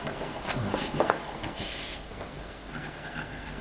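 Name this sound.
sandpaper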